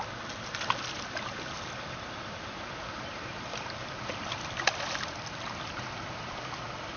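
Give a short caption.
Steady rush of shallow river water with three sharp splashes spread through it as a hooked white sucker thrashes at the surface.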